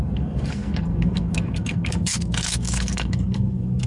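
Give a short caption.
Paper takeout bag and foil-lined sandwich bag rustling, crinkling and tearing as the food is unwrapped.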